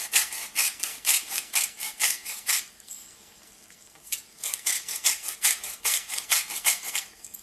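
Salt being ground from a salt mill over a pot, a run of short rasping strokes about three a second, a pause of about a second and a half, then a second, faster run of strokes.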